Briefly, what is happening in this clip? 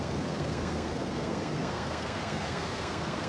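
Wind rushing past the open door of a skydiving jump plane and buffeting the camera's microphone.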